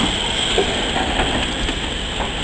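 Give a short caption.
BR Standard Class 4MT 2-6-0 steam locomotive No. 76084 rolling slowly past at close range: a steady steam hiss with a string of sharp clanks and knocks from its wheels and running gear.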